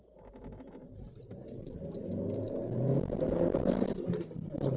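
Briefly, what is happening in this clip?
Chevrolet Sonic's 1.8-litre Ecotec four-cylinder engine under hard acceleration from a standstill, revs climbing in first gear.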